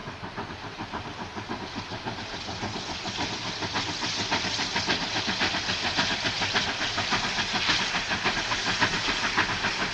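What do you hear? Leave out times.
Durango & Silverton K-36 narrow-gauge steam locomotive No. 480 approaching at low speed, its steam and running noise growing steadily louder as it draws near.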